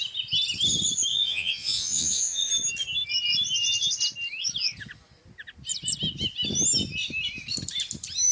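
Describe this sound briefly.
A caged tledekan laut, a blue flycatcher, singing fast, varied runs of high chirping notes with brief pauses.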